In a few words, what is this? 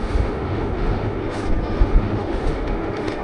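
wind noise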